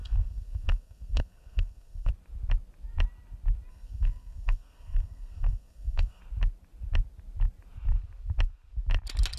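Footsteps of a person walking at a steady pace: dull thumps heard close to the microphone, about two a second.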